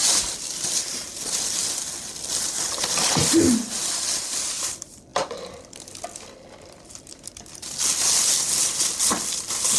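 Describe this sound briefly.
Plastic mailer bag crinkling and rustling as it is handled and pulled open, in three long stretches.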